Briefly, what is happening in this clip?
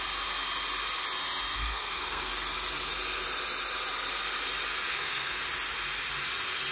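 Kobalt XTR cordless drill spinning a drill-brush scrubber against a foamy floor.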